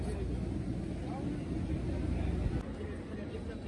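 Men's voices talking indistinctly over a steady low engine rumble, which cuts off a little under three seconds in.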